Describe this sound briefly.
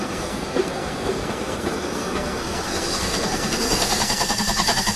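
Vintage steam train of the Furka mountain railway running past, its carriage wheels clicking rapidly over the rails above a steady rumble.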